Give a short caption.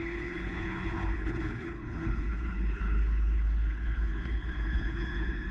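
Rally car engine heard from inside the cabin at stage pace, revving up through the gears in repeated rising sweeps.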